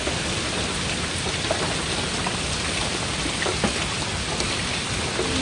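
Steady hiss with faint scattered ticks. About five seconds in, a distant train horn starts blowing again: one held chord of several tones.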